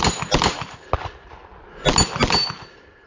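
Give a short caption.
Rapid pistol fire, single shots and quick pairs, with steel targets ringing after many of the shots.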